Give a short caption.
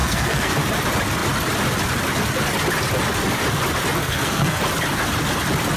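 Hail pelting down hard: a loud, dense, steady hiss of hailstones striking.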